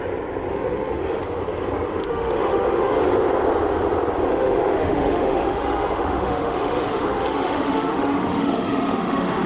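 Military helicopters flying overhead in formation, a steady rotor and engine noise that grows louder over the first few seconds and then holds.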